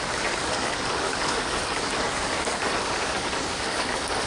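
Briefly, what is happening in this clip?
Steady rain falling, an even hiss with scattered drop ticks throughout.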